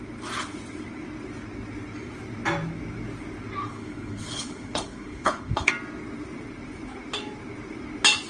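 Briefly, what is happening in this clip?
Hands mixing flour in a large aluminium basin: irregular clinks, knocks and scrapes against the metal bowl, over a steady low hum.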